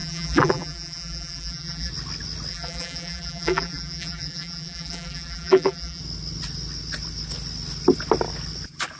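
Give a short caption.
Insects chirring steadily in a high, pulsing drone. Over it come about a dozen sharp, irregular clicks and knocks from peanut pods being plucked off the plant and dropped into a plastic basin.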